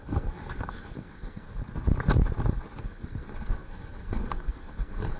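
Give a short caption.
Mountain bike clattering over a rough, muddy forest singletrack: irregular knocks and rattles from the bike as the tyres hit bumps, over a low hiss of tyres and wind.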